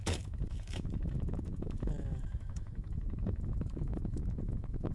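A boat's motor running with a loud, steady low rumble, with scattered knocks and clatter over it.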